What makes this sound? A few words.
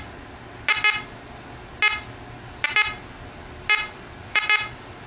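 metal detector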